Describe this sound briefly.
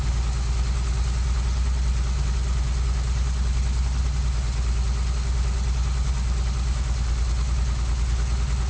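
Datsun 240Z's Nissan L-series straight-six, fitted with a crossflow head and six open intake trumpets, idling steadily. The owner suspects the spark plugs may just be fouled.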